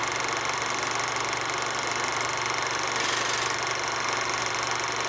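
A steady hiss with a low hum underneath, unchanging throughout.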